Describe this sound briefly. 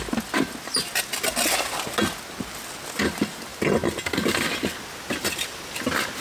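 Rocks and soil being placed and packed by hand as backfill around concrete form tubes: irregular knocks, clinks and scraping.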